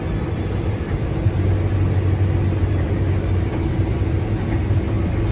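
Combine harvester heard from inside its cab, running with a steady low drone while harvesting corn and unloading grain through its auger on the go.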